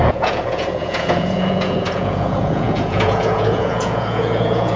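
A vehicle's engine running steadily as it drives along, with short clicks and rattles over it.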